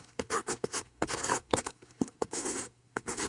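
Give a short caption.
Thick black permanent marker drawn across paper in many short strokes with brief pauses, a dry scratching rub, over a faint steady low hum.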